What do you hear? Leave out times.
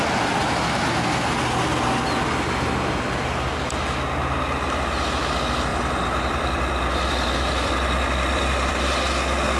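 Diesel trucks pulling loads uphill in steady road traffic, their engines running hard at low speed.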